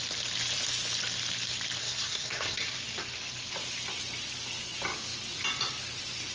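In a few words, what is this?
frying food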